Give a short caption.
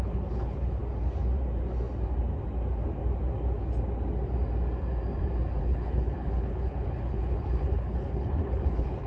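Odakyu 60000-series MSE Romancecar running through a subway tunnel, heard inside the passenger cabin: a steady low rumble of wheels and running gear.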